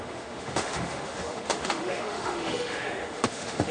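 Boxing gloves landing punches: five sharp smacks, two of them close together near the end, over arena crowd noise with voices calling out.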